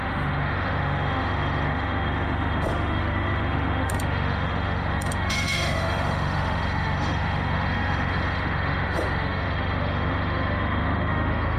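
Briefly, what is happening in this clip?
Scania 113H 320 truck's diesel engine running steadily under load as the tractor-trailer drives off on a test run, now moving in gear after its high/low range-change servo was repaired.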